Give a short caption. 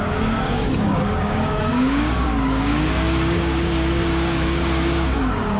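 BMW E30 drift car at full throttle in a drift, heard from inside the cabin.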